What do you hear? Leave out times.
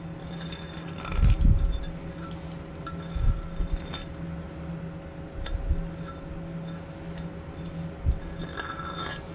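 A thin machined metal plate being handled, with scattered dull knocks and light metallic clinks. A steady low hum runs underneath.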